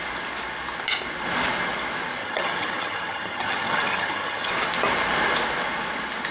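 Metal fork stirring cooked fava beans in a bowl: a soft, wet mixing noise, with one sharp clink of the fork against the bowl about half a second in and a few lighter taps after.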